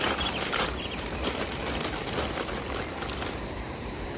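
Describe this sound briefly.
Outdoor dusk ambience: insects droning steadily on one high note.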